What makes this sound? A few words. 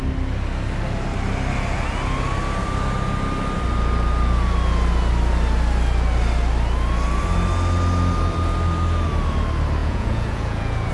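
siren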